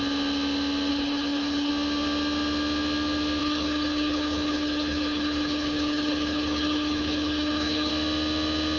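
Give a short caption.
Kawasaki ZX-10R's inline-four engine running hard at high revs in third gear, a steady high whine.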